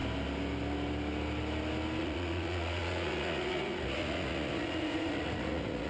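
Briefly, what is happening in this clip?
Inside the cabin of a Chevy Monte Carlo sportsman stock car at race speed, its engine at full throttle.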